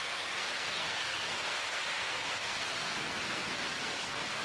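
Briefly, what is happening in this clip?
Surf breaking on a beach: a steady rushing noise of waves and white water.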